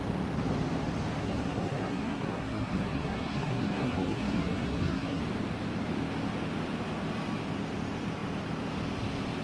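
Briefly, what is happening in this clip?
Steady low engine drone mixed with wind noise on the microphone and the wash of water.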